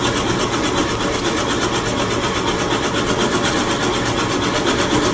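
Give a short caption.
Wood lathe running slowly with a twist drill bit boring a centre hole into a large spinning log, chips packing out of the bit's flutes. A steady machine sound with a fast, even pulse.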